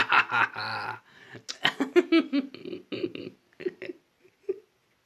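A man laughing heartily in loud bursts, tailing off into a few short chuckles toward the end.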